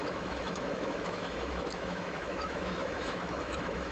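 A few faint computer-keyboard keystrokes, scattered clicks over a low, steady hiss and hum of microphone noise.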